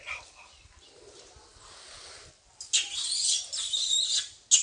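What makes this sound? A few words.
leaves rustling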